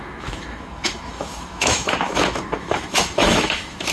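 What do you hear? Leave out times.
Footsteps crunching and crackling over broken plaster and debris on a floor.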